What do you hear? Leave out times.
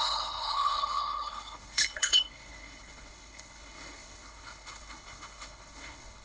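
Paintbrush being rinsed in a glass water jar.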